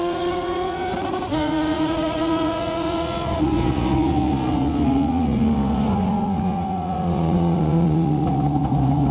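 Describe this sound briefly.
Yamaha motorcycle engine riding through its gears.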